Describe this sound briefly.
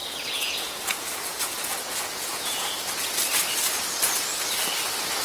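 Footsteps of two hikers and a dog crunching and rustling through dry leaf litter, getting a little louder as they come closer. Several short, faint bird chirps sound above them.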